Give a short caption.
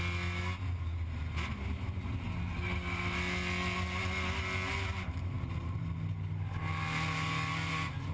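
Spec Miata's four-cylinder engine heard from inside the cockpit at racing speed.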